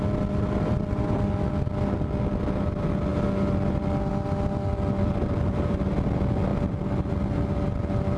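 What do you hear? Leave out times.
2007 Suzuki GSX-R 750's inline-four engine under way at a steady cruise, heard over wind noise. Its pitch holds steady for about half the time.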